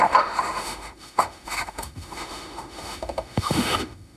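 Oil filler cap being screwed back onto a Honda Fit's engine by hand: two sharp clicks near the start, another click a second later, then light rubbing and scraping as the cap is turned down, with a short rustle near the end.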